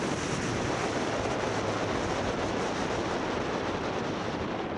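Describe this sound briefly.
Motorcycle engine accelerating.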